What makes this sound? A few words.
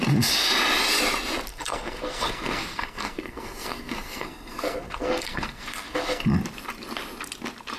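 chewing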